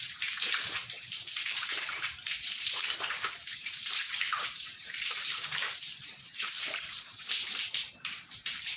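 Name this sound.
running water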